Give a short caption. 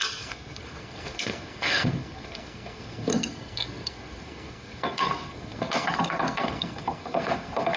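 Wrenches working AN fittings and caps on a metal fuel cell fill plate: metal clicks and clinks, with several quick runs of rapid clicks.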